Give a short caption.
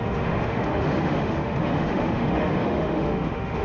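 JR Kyushu 811 series electric train running, heard inside motor car MoHa 811-10: steady rail and running noise under a high whine that climbs slowly in pitch.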